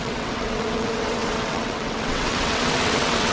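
Steady hum of a car ferry's machinery and ventilation on its car deck, two low even tones under a strong even hiss that grows slightly louder toward the end.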